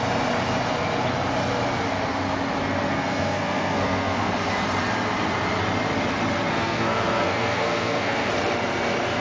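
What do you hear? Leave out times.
Heavy diesel engines of mining haul trucks running steadily, a loud even drone with a few higher whining tones above it.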